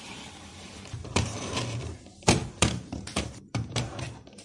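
Hard plastic toy being handled and bumped: a run of irregular knocks and taps starting about a second in and dying away near the end, over a low steady hum.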